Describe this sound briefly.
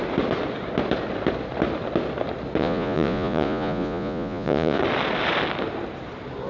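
Fireworks shells bursting: a rapid, irregular run of sharp bangs.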